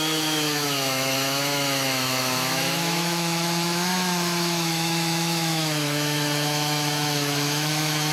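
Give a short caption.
Chainsaw mounted on a chainsaw sawmill ripping lengthwise through a log.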